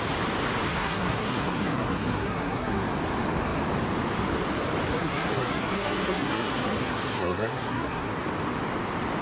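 Steady rush of surf breaking and washing up the beach, mixed with wind noise on the microphone.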